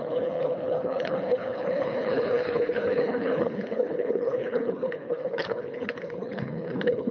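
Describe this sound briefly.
Underwater sound of rough surf churning over a rocky shore, picked up by a camera in a waterproof housing: a muffled, steady rushing with a low droning note through it and scattered clicks and crackles.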